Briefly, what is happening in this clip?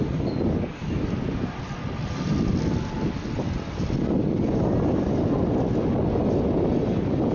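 Strong gusty wind buffeting the microphone on a moving chairlift.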